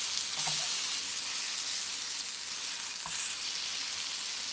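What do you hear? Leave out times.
Pieces of shark meat sizzling as they fry in a non-stick frying pan.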